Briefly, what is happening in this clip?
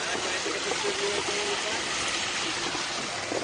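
Steady rush and splash of water churning through a shallow play water table, with a couple of sharp knocks along the way.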